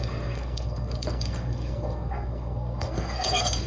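A low steady hum with a few faint clicks. Near the end comes a short cluster of light clinks of a spoon against a dish as sour cream is about to be scooped.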